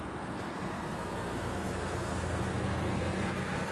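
Heavy road traffic passing close: trucks going by with their diesel engines running. A low engine drone grows louder over the second half.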